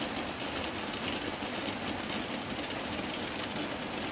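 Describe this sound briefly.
Steady rain falling on a roof: a dense, even patter of many small drops, without let-up.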